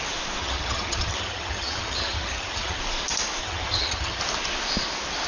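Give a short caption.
Scattered key clicks of typing on a computer keyboard.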